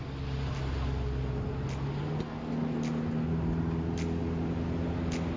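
Small fishing boat's motor running under way, with wind and water rushing past the hull; the engine note steps up slightly about two seconds in. Light sharp ticks recur about once a second.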